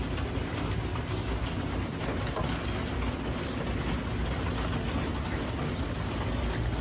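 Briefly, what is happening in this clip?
Steady hiss and patter of rain outside an open screen door.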